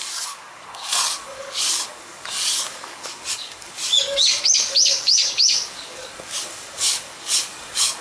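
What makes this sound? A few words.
lint roller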